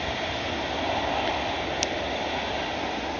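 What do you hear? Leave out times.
Jet airliner engines at takeoff power, a steady rushing roar that slowly fades as the aircraft departs.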